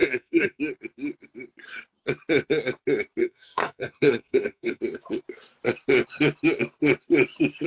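A man laughing hard: a long run of rapid, short pitched bursts, about four or five a second, with a brief break about one and a half seconds in.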